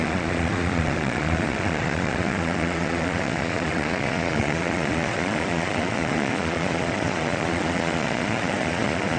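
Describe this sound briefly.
Steady rushing of a fast creek running over stones into the sea, mixed with ocean surf.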